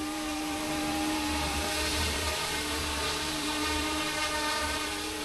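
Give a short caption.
RC scale AH-64 Apache model helicopter's motor and rotors whining at a steady pitch over a high hiss.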